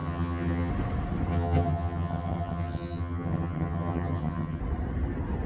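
Train running, heard from inside the carriage: a steady low rumble with a faint steady whine in the first half.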